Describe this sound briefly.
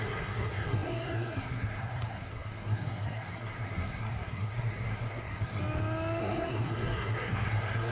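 Vehicle engine and road noise on a fast-forwarded expressway drive: a steady low hum under a high whine.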